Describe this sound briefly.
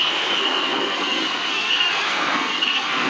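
A Milwaukee M18 Fuel cordless drill turns an Eskimo 8-inch pistol bit ice auger, its motor whining steadily while the auger blades grind into lake ice.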